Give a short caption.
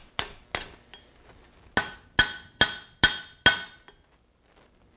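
Hand hammer striking a red-hot steel bar hooked over an anvil block, upsetting the bent end to square the corner.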